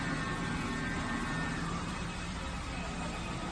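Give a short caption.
Steady high whine of a CNC router spindle running, over a steady low machine hum.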